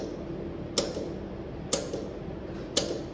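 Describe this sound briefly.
Benchtop pulsed jewelry laser welder firing single shots to spot-weld two metal rings together.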